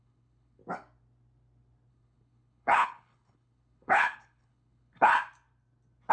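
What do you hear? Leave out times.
Miniature pinscher barking at its own reflection in a mirror.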